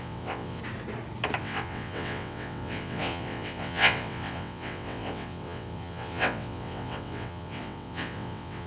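Irregular light metallic clicks and knocks of bolts, washers and spacers being handled and fitted while a bump stop is lined up on a truck's front suspension. Two sharper knocks stand out, about four and six seconds in.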